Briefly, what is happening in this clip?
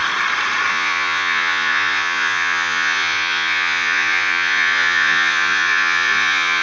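Dapol model Class 22 diesel locomotive with a train of milk tank wagons running on model track: a steady whirring and clattering of its motor, gears and wheels on the rails, mixed with the diesel engine sound from its DCC sound decoder.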